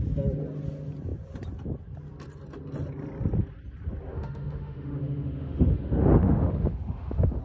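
Steady drone of a light aircraft's piston engine, with wind buffeting the microphone about five and a half seconds in.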